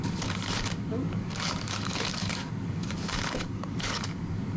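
Greaseproof paper crinkling and rustling in an air fryer basket as puff-pastry bakes are lifted and turned over. It comes in irregular bursts over a steady low hum.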